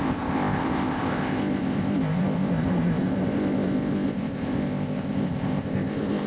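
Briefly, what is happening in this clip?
Outboard motor of an aluminium fishing boat running at speed, a steady engine drone whose pitch shifts slightly a couple of times, over a constant rush of wind and water.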